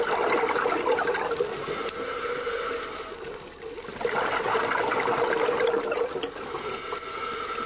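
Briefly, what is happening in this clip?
A scuba diver breathing through a regulator underwater.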